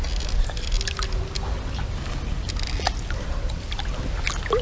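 Shallow stream water lightly sloshing and trickling around a carp held by hand in the water, with scattered small splashes and clicks over a low steady rumble.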